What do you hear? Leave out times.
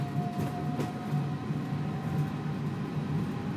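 Heathrow pod, a small battery-electric personal rapid transit car on rubber tyres, heard from inside its cabin as it runs along its concrete guideway. It makes a steady running rumble.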